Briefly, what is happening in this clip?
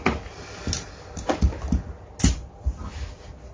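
Irregular light clicks and taps of handling noise, scattered through.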